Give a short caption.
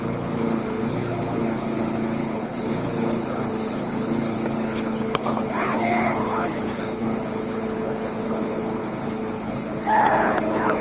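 A motor running steadily at an even pitch.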